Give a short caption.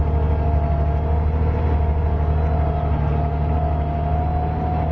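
Tractor engine running steadily under load while pulling a chisel plow, a continuous low drone with a nearly constant pitch.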